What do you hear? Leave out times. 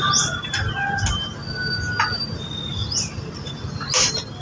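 Scattered clicks and knocks of a white plastic wall switch/outlet unit being handled and fitted into its wall box.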